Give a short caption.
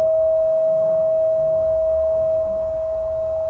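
A Solfeggio-set tuning fork ringing with a single steady pure tone that slowly fades.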